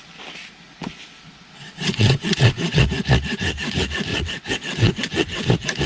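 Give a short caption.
Hand saw cutting through a plum-wood branch with quick back-and-forth strokes, in two spells.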